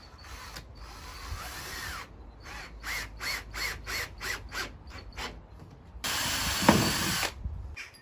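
Makita cordless drill running under load into MDF and timber. It runs for a couple of seconds, then gives a string of short trigger bursts about three a second, then a louder run near the end.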